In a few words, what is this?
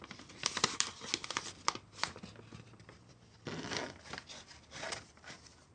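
paper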